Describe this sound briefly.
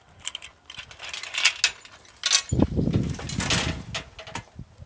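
Steel-bar gate being unfastened and pulled open by hand.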